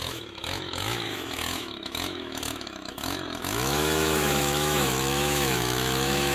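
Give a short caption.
Gas-powered string trimmer running at high throttle, cutting through thick dry grass, its engine pitch wavering as it works.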